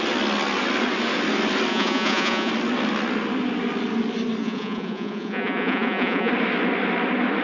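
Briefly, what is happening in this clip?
Auto race motorcycles' 600 cc twin-cylinder engines running at speed on the oval during the pre-race trial laps. The engine note rises and falls as the bikes circle.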